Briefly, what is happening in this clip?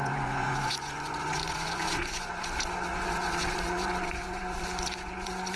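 Hison 1400 cc mini jet boat's engine accelerating.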